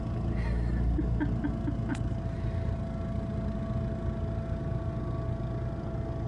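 Case Ingersoll 224 garden tractor and its front snowblower running steadily, a low even rumble heard muffled through window glass. About a second in comes a brief run of five short quick calls, ending with a sharp click.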